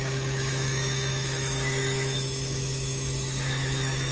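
CNC milling machine running: a steady hum with several faint high-pitched tones over it.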